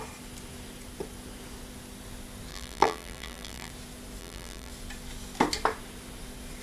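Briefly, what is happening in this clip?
Light taps and knocks on wood as a cat swats and grapples with a hand under a wooden stool.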